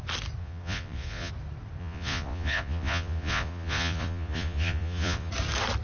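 Fibrous coconut husk being levered and torn off on a pointed steel husking spike: a quick series of short rasping rips and cracks, about two a second.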